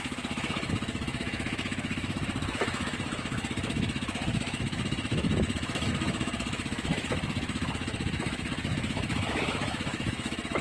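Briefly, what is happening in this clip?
A small engine running steadily aboard a fishing boat, with a low, even drone throughout.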